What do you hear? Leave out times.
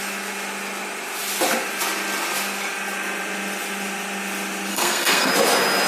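Automatic paper plate machine running: a steady motor hum.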